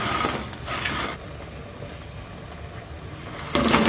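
Crispy fried cauliflower florets rustling against a plate as they are gathered by hand. Near the end they are dropped into a hot pan of sauce, with a burst of sizzling and clatter.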